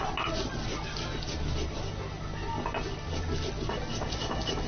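Hands scraping and gathering wet ground spice paste on a flat stone grinding slab (sil), with scattered small clicks and scrapes.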